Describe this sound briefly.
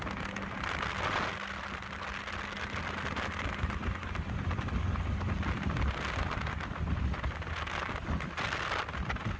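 Powerboat running at high speed, around 70 mph: the engine's steady low drone under a heavy rush of wind and water hiss that swells and eases.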